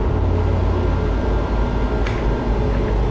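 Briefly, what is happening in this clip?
Steady hum and blowing of a cold-air skin cooling machine used during laser tattoo treatment.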